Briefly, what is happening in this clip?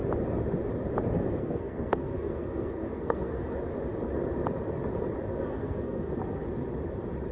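Steady running rumble of a moving Indian Railways express coach, heard at its open doorway, with occasional sharp clicks from the wheels passing over rail joints.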